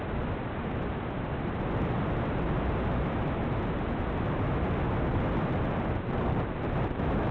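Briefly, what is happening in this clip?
Steady, loud rushing hiss with no clear motor tone, heard through the onboard FPV camera's audio feed on a small electric flying wing in flight.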